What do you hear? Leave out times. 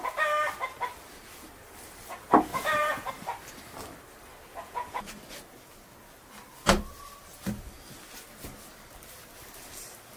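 Hens clucking.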